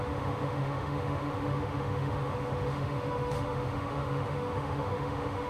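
Butterfly Rapid Plus induction cooktop running under a steel mug of milk: a steady hum of its cooling fan and induction coil, with several constant tones. A brief faint tick comes about three seconds in.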